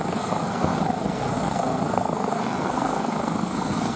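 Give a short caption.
Airbus H145 helicopter hovering low and touching down, its rotors and turbines running loud and steady with a high turbine whine over the rotor noise.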